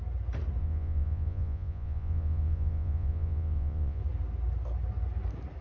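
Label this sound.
car engine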